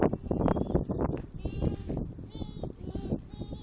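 Young children's high-pitched, wavering squeals, a few short ones in the second half, with wind buffeting the microphone in the first second or so.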